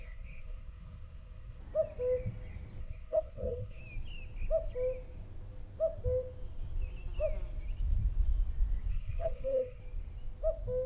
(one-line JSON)
{"title": "Teteven, Bulgaria - Cuckoo bird singing", "date": "2021-05-23 12:16:00", "description": "A cuckoo bird cuckooing in the Balkan mountain. Recorded with a Zoom H6 with the X/Z microphone.", "latitude": "42.94", "longitude": "24.27", "altitude": "844", "timezone": "Europe/Sofia"}